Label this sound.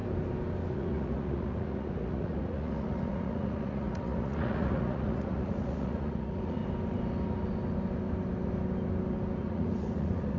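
ship engine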